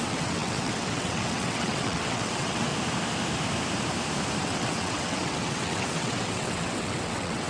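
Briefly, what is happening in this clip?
Fast river water rushing and churning below a weir, a steady, unbroken rush of white water.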